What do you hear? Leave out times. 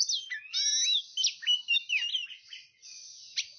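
Oriental magpie-robin (kacer) singing: rapid, loud phrases of varied high whistles and chattering notes, delivered in quick succession with a few short pauses.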